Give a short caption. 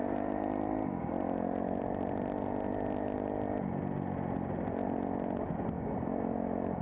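Honda CRF250R's single-cylinder four-stroke engine pulling under way. The revs climb and fall back again several times as it shifts and rolls on and off the throttle.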